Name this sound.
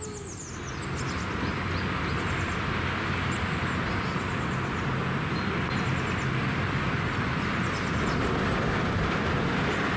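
birds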